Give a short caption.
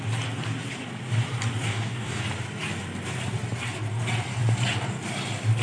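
Water buffalo being milked by hand: squirts of milk hitting a plastic bucket, over a low steady rumble.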